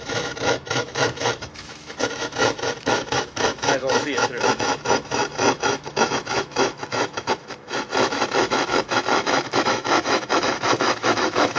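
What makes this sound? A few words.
drywall saw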